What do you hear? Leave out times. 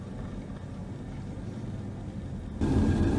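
Road and tyre noise inside the cabin of a moving 2017 BMW 5 Series, a steady low rumble.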